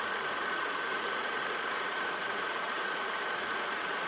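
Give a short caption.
Film projector running steadily.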